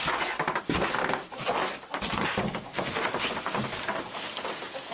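Continuous rustling and crunching with many small cracks: footsteps on a floor strewn with litter and wood shavings, with the camera being jostled as it is carried through a doorway.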